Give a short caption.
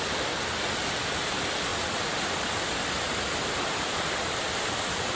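Large river waterfall pouring into the whitewater rapids below it: a loud, steady rushing of water that never lets up.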